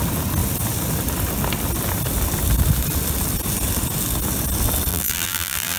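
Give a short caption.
Chicken and thick green onion pieces sizzling in a cast-iron skillet.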